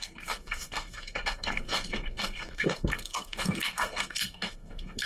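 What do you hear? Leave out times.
Close-up eating sounds: a dense run of wet, crisp clicks and crunches from chewing and handling raw food.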